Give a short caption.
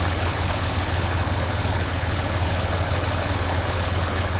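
A heavy vehicle's diesel engine running steadily with a deep, even hum.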